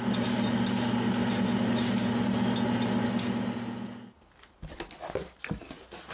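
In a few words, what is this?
power feed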